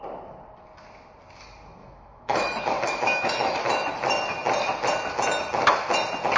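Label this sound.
airsoft pistol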